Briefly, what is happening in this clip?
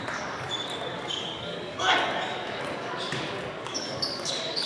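Table tennis balls clicking off bats and tables at many tables at once, an irregular patter of light ticks in a large hall.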